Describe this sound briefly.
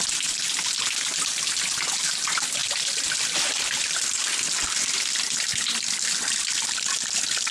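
Water from a natural spring trickling and splashing steadily, with many small splashes.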